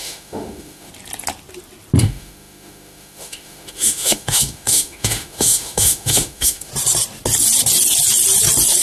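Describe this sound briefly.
Spoon scraping and clicking against a steel mixing bowl while stirring spices into a moong dal batter, in quick irregular strokes.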